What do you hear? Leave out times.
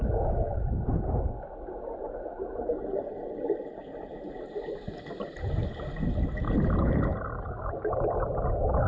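Underwater sound picked up by a pole-held camera in its waterproof housing.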